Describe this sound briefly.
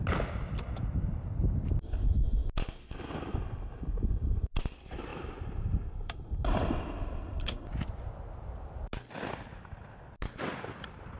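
Shotgun fire on a driven game shoot: a string of single and paired shots, some far off and echoing, others close and much louder.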